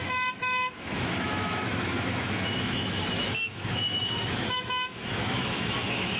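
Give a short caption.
Vehicle horns tooting in short beeps over steady traffic and engine noise from a convoy of small vans.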